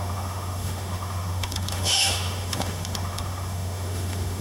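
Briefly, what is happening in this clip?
A steady high insect drone over a low steady hum.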